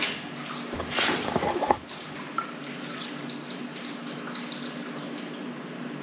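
A few knocks as the brass sampling tap is handled, then water running steadily from the tap from about one and a half seconds in.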